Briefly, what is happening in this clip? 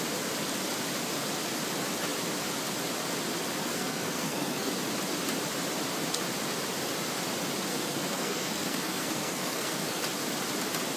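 Heavy rain pouring steadily during a thunderstorm, an even, unbroken hiss.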